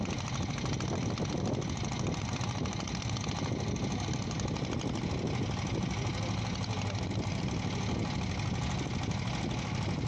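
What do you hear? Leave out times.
Motorboat engine running steadily under way, a constant low drone with no change in speed.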